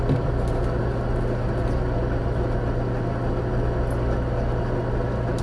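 A cockatiel bathing in a shallow dish of water: faint splashing and wing flutters with a few light ticks, over a steady low hum.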